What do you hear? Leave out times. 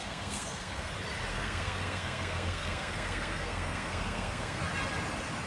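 Steady engine hum and road noise from inside a large vehicle's cab moving slowly in heavy highway traffic.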